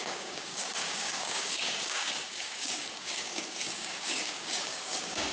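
Yeast dough being kneaded and pressed by hand on a countertop: faint, irregular soft pats and squishes, several a second.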